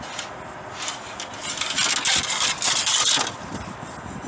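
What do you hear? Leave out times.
Metal scraping and light clinking as a condenser fan motor and its wire grill are handled on a stand, over a steady outdoor background noise.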